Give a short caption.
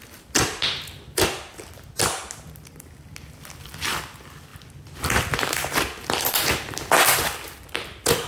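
Glossy slime being squeezed, pressed and stretched by hand.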